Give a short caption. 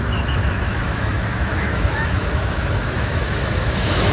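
Crowd chatter over a steady low outdoor rumble.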